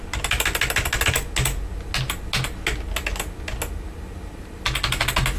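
Typing on a computer keyboard: quick runs of key clicks, a lull of over a second, then another run of keystrokes near the end.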